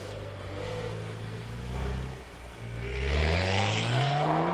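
BMW M2 with a Fi valved exhaust by PP-Performance, its turbocharged straight-six running low and steady, then pulling away under throttle with the engine note rising and getting louder over the last two seconds.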